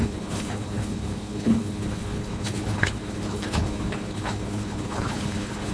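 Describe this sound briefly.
Steady low hum of room equipment, with scattered small knocks and paper rustles from people handling papers and writing at a table.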